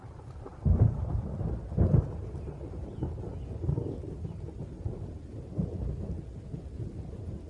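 Thunderstorm: rain falling steadily while thunder rumbles, with two loud peals about a second apart near the start and fainter rolls after.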